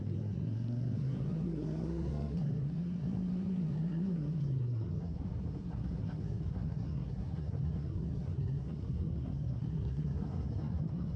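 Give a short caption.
Harley-Davidson Road King's V-twin engine running under way, a steady low rumble.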